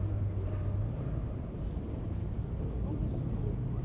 Berlin Wall of Sound, Schlosspark Babelsberg, Lankestrasse 120909
Potsdam, Germany